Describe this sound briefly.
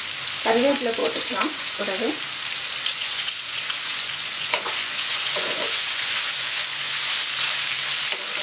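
Sliced onions and dried red chillies sizzling steadily in hot oil in a non-stick pan, stirred with a wooden spatula that scrapes and knocks against the pan now and then.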